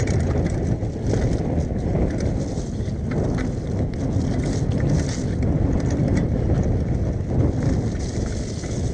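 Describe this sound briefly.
Mountain bike descending a muddy forest trail at speed: a steady low rumble of wind on the microphone and tyres on wet dirt, with frequent sharp clicks and rattles from the bike.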